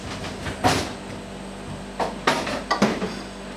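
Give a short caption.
Scraper knocking and scraping against a stainless steel mixing bowl as thick chocolate cake batter is emptied out.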